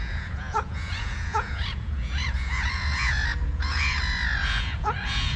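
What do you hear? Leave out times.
A flock of waterfowl calls over and over, a busy mix of quacks and honks, over a steady low rumble.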